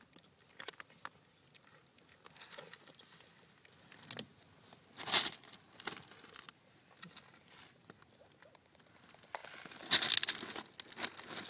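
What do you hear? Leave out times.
Cats crunching dry kibble close to the microphone: irregular small clicks and crackles.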